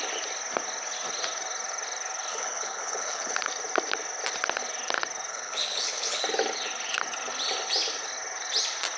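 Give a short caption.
Autumn insects, crickets or similar, singing in a steady high continuous trill.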